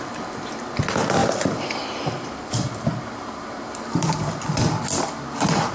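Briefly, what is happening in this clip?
A knife cutting raw chicken on a wooden chopping board.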